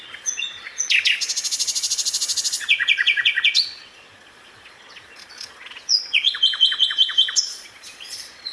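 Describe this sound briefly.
Common nightingale singing: a run of varied phrases with short pauses between them, made of fast repeated notes, trills, a harsh buzzy note and pure level whistles.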